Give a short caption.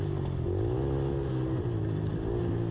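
Race ATV's engine at full racing effort, heard close up from on board.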